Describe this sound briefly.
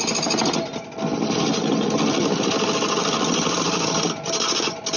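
Wood lathe spinning a large workpiece while a turning tool cuts into it: a steady hiss and scrape of wood shavings over a faint motor hum, chopped by many short abrupt breaks.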